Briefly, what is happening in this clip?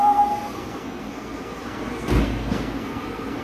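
Subway train departing a platform.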